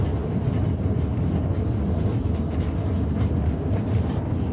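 Streetcar running along its track, heard from an open side window: a steady low rumble of the moving car with a few faint clicks.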